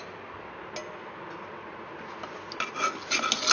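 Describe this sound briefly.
A spatula clinking and scraping against the pan as syrup-soaked palm fritters (taler pitha) are lifted out.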